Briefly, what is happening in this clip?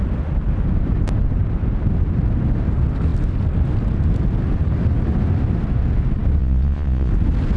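Strong wind buffeting the microphone with a loud, gusty rumble.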